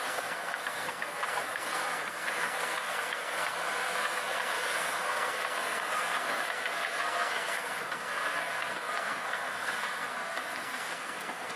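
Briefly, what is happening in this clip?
Cat D8R crawler bulldozer's diesel engine working under load while pushing dirt, with its steel tracks clanking.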